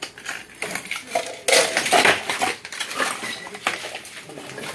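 Scattered clattering and crunching of broken debris, loudest about two seconds in.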